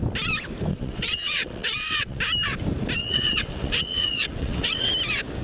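A gull calling over and over: about eight short cries in a row, each a brief rise and fall in pitch, with surf washing underneath. The calls stop shortly before the end.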